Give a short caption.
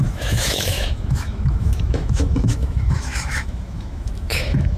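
Gold paint marker drawing on a scooter's frame: faint scratchy strokes and small taps of the tip.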